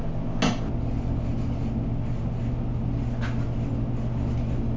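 Bristle tube brush on a safety wire being pulled through a lifter oil gallery of a 5.3 LS engine block, a faint scraping and rubbing, with a sharp tap about half a second in and a fainter one partway through. A steady low hum runs underneath.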